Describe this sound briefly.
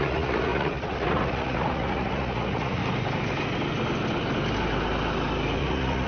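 Freshly rebuilt Mack E7 inline-six diesel engine starting up abruptly and running steadily at idle.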